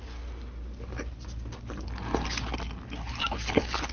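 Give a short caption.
Close-miked eating of roasted pork knuckle (schweinshaxe): biting, chewing and lip smacks, made up of many small sharp clicks.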